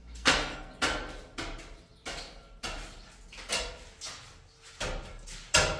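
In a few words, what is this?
ceiling demolition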